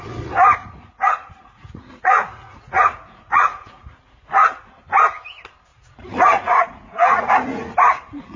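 A dog barking over and over, about one to two barks a second and often in quick pairs, with a short pause about five and a half seconds in.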